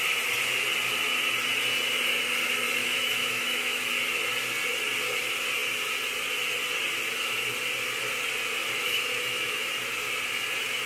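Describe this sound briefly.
Countertop blender puréeing fish heads with water.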